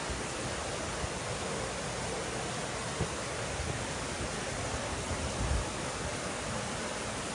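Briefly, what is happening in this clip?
Steady, unbroken rush of running water, with a few soft low bumps along the way.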